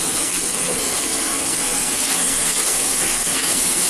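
Chopped mixed vegetables sizzling steadily as they sauté in a kadhai, a little louder partway through as a wooden spatula stirs them.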